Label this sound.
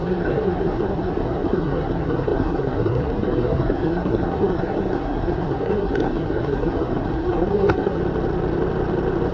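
engine idling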